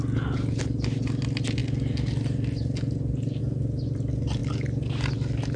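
A steady low droning hum, with scattered light clicks and taps over it.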